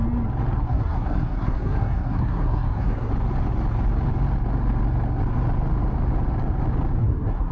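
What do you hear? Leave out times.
Motorcycle engine running steadily under way.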